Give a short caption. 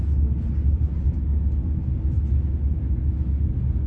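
Steady low rumble of a Sounder commuter train and freight locomotives passing.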